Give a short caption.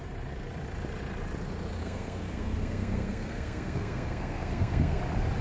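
A Mercedes-Benz SUV driving slowly over a stone-paved street toward the microphone, its engine and tyres getting louder as it comes closer.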